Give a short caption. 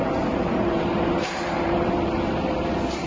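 Steady machinery noise of a metal fabrication workshop: an even hiss and rumble with faint steady hums and a couple of faint clicks.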